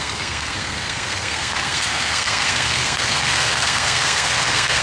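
Iguana meat, tomato, onion and sweet pepper sizzling in a frying pan on a portable gas stove: a steady frying hiss that grows a little louder about two seconds in.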